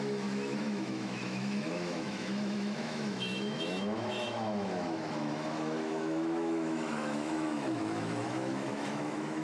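Volkswagen Polo R WRC rally car's turbocharged four-cylinder engine running at low revs as the car pulls away slowly, its pitch rising and falling with several throttle blips. A few short high beeps sound in the middle.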